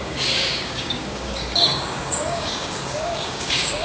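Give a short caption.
Monk parakeets calling: about five short, harsh calls.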